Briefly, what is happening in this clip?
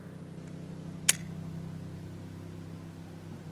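Light metallic clicks of revolver cartridges and the gun being handled.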